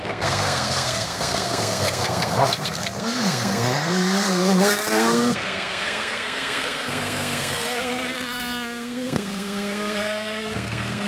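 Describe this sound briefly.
Toyota GR Yaris Rally1 rally car's turbocharged four-cylinder engine at full throttle, pitch climbing through the gears with sharp drops at each shift and lift. Several passes follow one after another.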